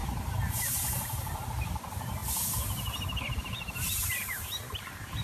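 Open-field ambience: soft hissing bursts about every second and a half, a bird's short run of chirps near the middle, and a steady low wind rumble.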